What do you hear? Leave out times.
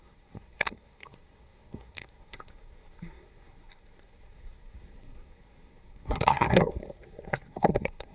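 Water sloshing and gurgling around a camera held in the water: a steady muffled low rumble.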